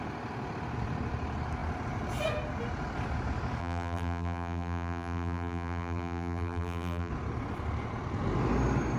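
Fire truck's diesel engine idling steadily in the firehouse bay, a low rumble throughout.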